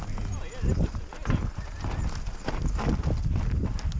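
Mountain bike descending a loose, rocky trail: tyres crunching and bumping over stones and the bike rattling in quick, uneven knocks, with wind rumbling on the helmet-mounted microphone.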